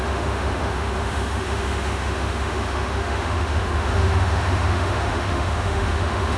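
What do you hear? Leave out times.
Trains at station platforms.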